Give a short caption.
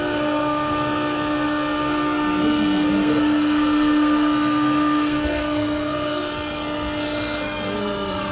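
Vertical hydraulic baler's electric motor and hydraulic pump running with a steady hum while the press plate compresses old clothes.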